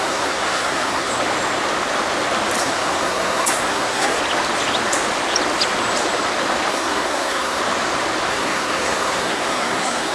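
Steady rush of river water flowing. A handful of sharp clicks comes in the middle, the loudest about three and a half seconds in.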